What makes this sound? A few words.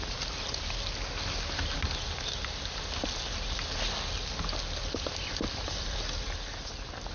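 sizzling food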